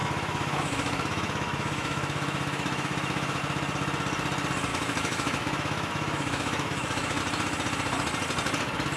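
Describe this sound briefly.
Engine of a Miva VA13C mini excavator running steadily as the boom and arm are worked, its note shifting briefly a few times.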